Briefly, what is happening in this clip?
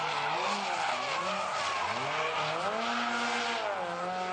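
Nissan S13 drift car with an SR20DET turbocharged four-cylinder, sliding through corners.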